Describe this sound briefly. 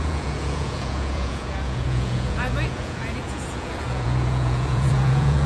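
Street traffic.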